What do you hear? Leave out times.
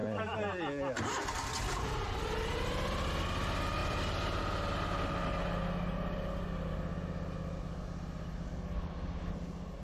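Engine-driven high-pressure sewer jetter running.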